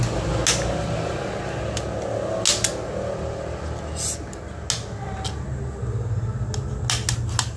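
Plastic retaining clips of a Redmi Note 2's midframe snapping loose as the frame is pried off the phone by hand. About seven sharp clicks, a few seconds apart at first and then several close together near the end, over a low steady hum.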